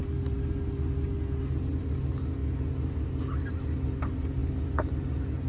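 Truck engine running steadily with a low rumble, its pitch holding even, and two faint clicks in the second half.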